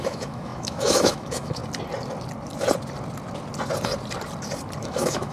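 Close-miked eating sounds: plastic-gloved hands tearing and picking meat off a cooked sheep's head, with biting and chewing. They come in irregular crackly bursts about a second apart.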